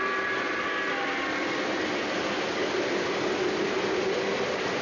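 O-gauge three-rail model train cars rolling past on the track, a steady rumble and clatter of wheels on the rails. A locomotive's sound-system steam whistle, several tones at once, fades out about a second in.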